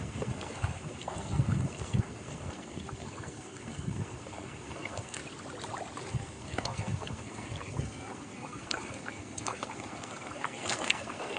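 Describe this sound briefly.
River water lapping and sloshing around a man wading in the shallows, with a few brief splashes and an uneven low rumble.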